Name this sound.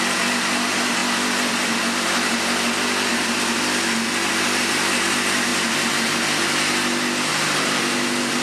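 motorcycle engine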